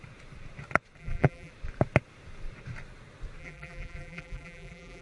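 A few sharp knocks, the loudest clustered about one to two seconds in, over a steady hiss of wind and surf.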